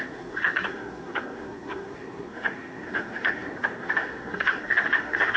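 Chorus of male wood frogs giving short, duck-like quacking calls, scattered at first and crowding together more thickly from about four seconds in: the breeding call that males make to draw females to a woodland pool.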